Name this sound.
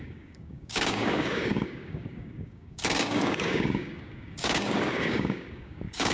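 machine gun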